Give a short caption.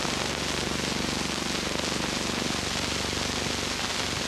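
Steady hiss and crackle of an old film soundtrack.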